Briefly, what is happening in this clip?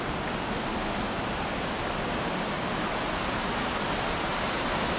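Steady rushing of a rocky mountain river's white water, an even noise with no breaks.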